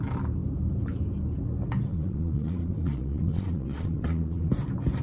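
A person chewing a mouthful of food close to the microphone: a scattering of soft clicks and smacks from the mouth. A steady low hum runs underneath.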